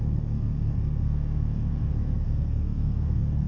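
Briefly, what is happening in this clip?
ATV engine running steadily while the machine is ridden, a low rumble that holds fairly even.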